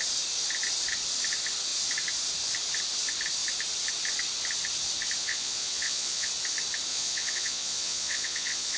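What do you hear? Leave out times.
A cicada calling.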